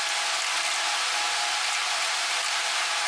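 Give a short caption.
Steady workshop background hiss with a faint hum, and a few faint, irregular clicks of a socket wrench being worked on the idler wheel's bolt.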